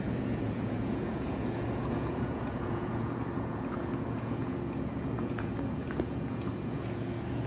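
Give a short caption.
Steady low engine hum throughout.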